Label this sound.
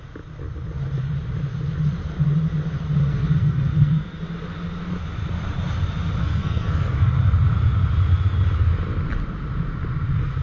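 wind noise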